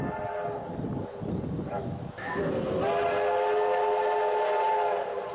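Steam locomotive A2 986's chime whistle, several notes sounding together as one chord, over the rumble of the moving train. One blast ends about half a second in, then a long blast of about three seconds follows, and a short toot comes near the end.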